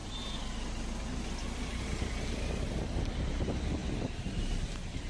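Steady low rumble of engine and road noise heard from inside a moving bus.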